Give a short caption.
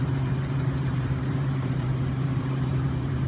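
A motor running steadily, a constant low hum with no change in pitch or level.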